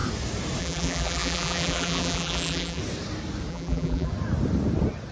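Wind buffeting the microphone: a loud rushing rumble over the noise of a busy street crowd. The rumble drops away suddenly near the end.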